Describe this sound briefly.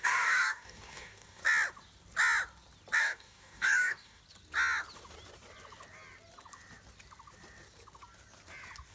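House crows cawing: runs of short, harsh caws in quick succession, in bursts with quieter spells between.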